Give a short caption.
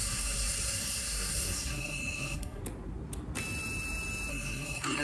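Stepper motor of a gear-driven linear actuator running with a faint steady whine and hum.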